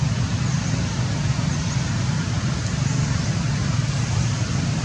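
Steady outdoor background noise: an even low rumble under a constant hiss, with no distinct events.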